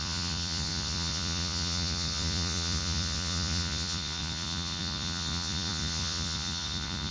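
Brand-new YD100 two-stroke motorized-bicycle engine running steadily just above idle on its first cold start, held there by hand on the throttle because, not yet warmed up, it won't idle on its own.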